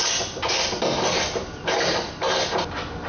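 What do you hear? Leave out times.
Hand tool undoing the screw under the removable end piece of a modular aluminium side step, in five short scraping, rattling strokes.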